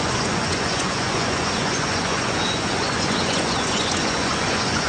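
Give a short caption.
Shallow rocky river rushing over boulders: a steady rush of water.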